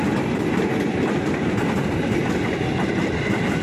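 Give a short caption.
A level-crossing alarm alternates between two tones.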